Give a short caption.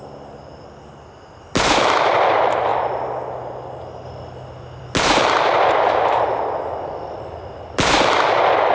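SIG P220 .45 ACP semi-automatic pistol firing seven single shots.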